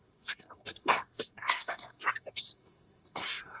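Soft, scattered rustles and small handling noises of paper sheets, with a slightly longer rustle near the end.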